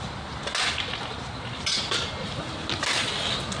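A few faint, sharp knocks and clicks, spread apart, over a quiet outdoor background.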